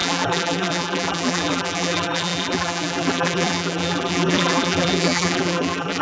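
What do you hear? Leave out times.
F-35B jet engine with its lift fan running at high power in a hover, a steady rushing noise with a high whine.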